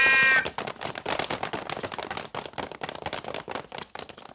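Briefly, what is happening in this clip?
An electric alarm buzzer sounding in long, even blasts.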